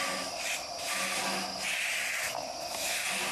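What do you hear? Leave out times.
A steady high insect chorus.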